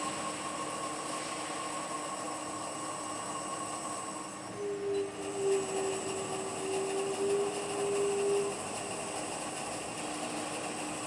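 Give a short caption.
CNC groove-cutting machine with electric-motor cutting heads running on a creper/shredder roller: a steady machine hum and whine with several constant tones.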